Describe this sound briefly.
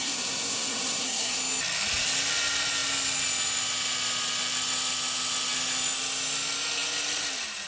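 Corded electric drill boring holes into the wall studs for a TV wall mount, the motor running at speed with its pitch sagging and recovering as the bit bites.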